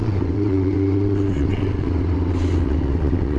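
Yamaha YZF-R6's inline-four engine running at steady cruising revs, its note dipping slightly just after the start and then holding steady.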